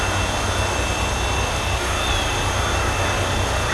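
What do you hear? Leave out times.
Crows cawing.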